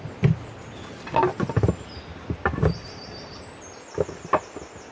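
Wooden boards being shifted on an earth floor, knocking together in a string of dull knocks, the first the loudest. A small bird sings two short trills in the background.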